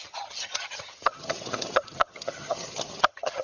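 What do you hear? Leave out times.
Wooden pestle pounding in a wooden mortar.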